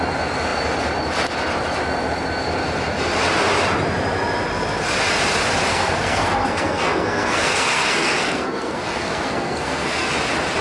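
Slow-moving freight train rolling past: steel wheels clanking and grinding on the rails, with a faint high wheel squeal and swells of louder wheel noise every couple of seconds as cars go by. Under it is the low rumble of the diesel locomotives pulling away.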